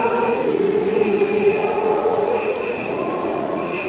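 Choir and congregation singing a Greek Orthodox Holy Friday hymn together, voices holding long, slow notes.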